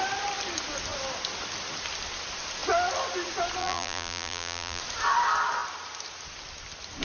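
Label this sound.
rain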